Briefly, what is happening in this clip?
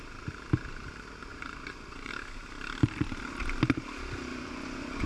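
Dirt bike engine running at a steady trail pace, with frequent knocks and clatter from the bike jolting over the rough, rocky trail.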